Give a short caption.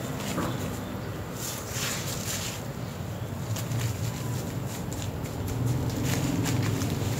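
Hands pressing and scooping potting soil into a black plastic polybag.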